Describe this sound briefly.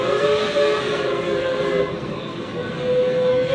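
Three-chime steam whistles on geared steam locomotives blowing long blasts that sag and waver in pitch.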